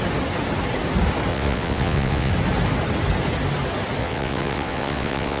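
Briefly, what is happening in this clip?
Heavy rain falling steadily.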